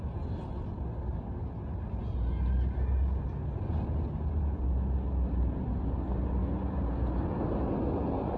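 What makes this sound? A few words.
outdoor noise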